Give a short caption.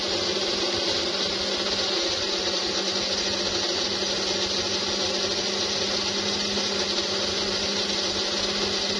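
Personal push-down blender running steadily at full speed, its motor whining as it blends a batter.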